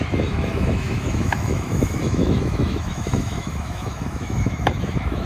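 Wind buffeting the microphone: a gusty, uneven low rumble, with a faint wavering high whine in the background.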